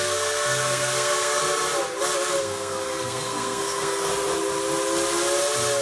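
Steam locomotive's whistle blowing one long continuous blast of several notes together, its pitch wavering briefly about two seconds in, over a hiss of steam.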